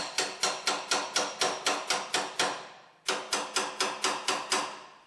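Hammer tapping lightly and quickly on a new upper ball joint, driving it down into the steering knuckle: about four ringing metal strikes a second, a short break a little past halfway, then a handful more that die away.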